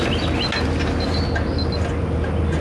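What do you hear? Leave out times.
Outdoor ambience: small birds chirping in short repeated calls over a low steady hum.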